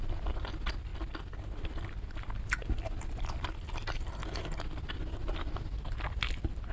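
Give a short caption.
Close-miked chewing and wet mouth sounds of a person eating egg-stuffed beef meatballs (bakso telur) in spicy broth, with scattered sharp clicks and taps throughout.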